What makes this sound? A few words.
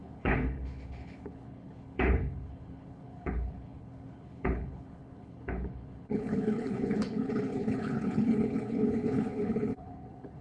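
running water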